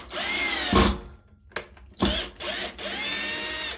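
Cordless drill-driver driving a screw into a pilot hole in a tiled wall, its motor whine rising as it spins up. It runs for about a second, stops, gives a brief blip, then runs again steadily for about a second and a half, stopping just before the end.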